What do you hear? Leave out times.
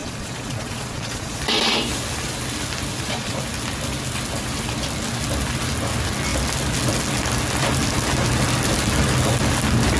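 Fried rice with garlic frying in a steel wok over a gas burner: a steady hiss that slowly builds.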